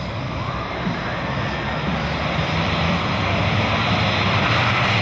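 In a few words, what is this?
kart engines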